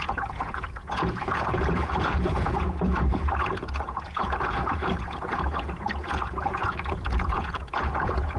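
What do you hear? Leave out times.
Water splashing and rushing along a sailboat's hull as it moves under sail, in an uneven, continuous wash with frequent small splashes. Gusty low rumble of wind buffets the microphone throughout.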